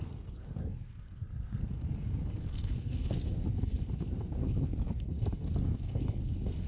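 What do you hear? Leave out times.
Downhill mountain bike ridden fast down a dry dirt trail: tyres running over loose dirt and the bike rattling and knocking over bumps, with wind rushing over the microphone.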